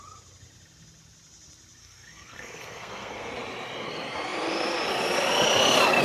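Brushless electric RC truck (Redcat Landslide XTE, 2650 kV motor on a 3S LiPo) running flat out on asphalt toward the listener. A high motor whine climbs in pitch over tyre roar, growing louder from about two seconds in and peaking as the truck passes close by near the end.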